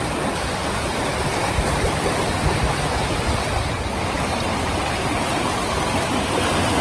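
Muddy river in flood rushing and swirling in turbulent eddies, a steady rushing-water noise.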